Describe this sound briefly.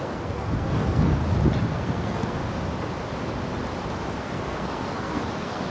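Steady outdoor background noise, an even hiss.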